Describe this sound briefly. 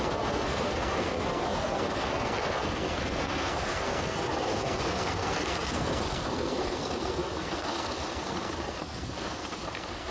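Wind buffeting the microphone over the hiss and scrape of edges sliding and carving on semi-firm groomed snow.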